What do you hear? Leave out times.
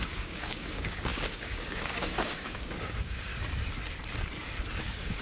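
Wind roaring on a helmet chin-mounted action camera during a fast mountain bike descent. The 29er enduro bike's tyres rumble over rough trail, with sharp knocks and rattles from the bike several times as it hits bumps.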